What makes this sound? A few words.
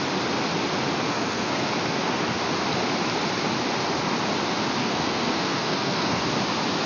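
rushing water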